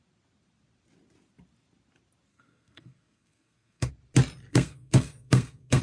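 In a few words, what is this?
hammer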